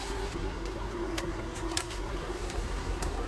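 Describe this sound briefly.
Food-stall preparation sounds: scattered light clicks and clatter of utensils and cookware over a steady hum and a low rumble.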